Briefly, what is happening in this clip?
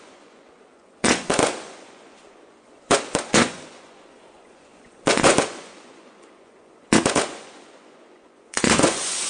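Aerial firework shells bursting in a professional display.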